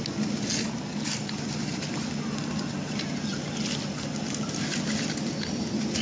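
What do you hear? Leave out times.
Outdoor ambience.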